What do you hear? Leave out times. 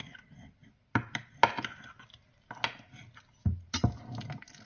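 A metal spatula scraping and knocking against a ceramic baking dish as it cuts and loosens a set slab of sticky glutinous rice cake, with soft squelching of the rice.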